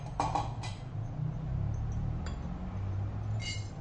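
Whole dried cloves tipped from a small bowl into a hammered stainless-steel kadai, with a few separate metallic clinks, the loudest about half a second in. A faint low hum runs underneath.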